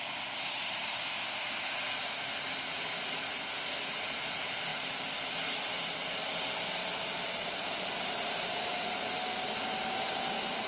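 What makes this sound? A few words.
turbine engine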